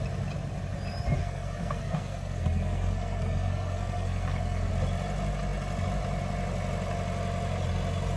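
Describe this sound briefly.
Heavy diesel engine of earthmoving machinery running steadily at low, even revs.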